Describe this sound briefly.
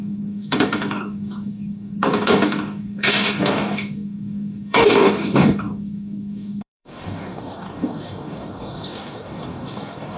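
A spatula stirring mutton curry in a non-stick kadhai, knocking and scraping against the pan in irregular clicks, over a steady low hum.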